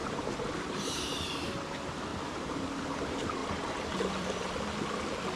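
Shallow forest stream rushing and splashing over rocks in small cascades, a steady even rush. A brief high chirp sounds over it about a second in.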